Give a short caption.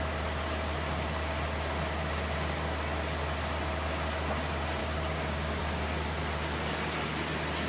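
HDPE pipe shredding line running: the machinery's motors give a loud, steady drone with a deep hum and a constant whine, without separate crushing impacts.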